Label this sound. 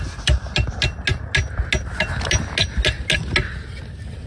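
test tone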